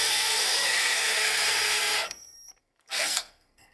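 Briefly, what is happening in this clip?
Electric drill boring into the edge of plywood with a twist bit.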